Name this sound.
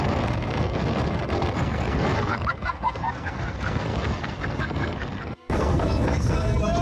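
wind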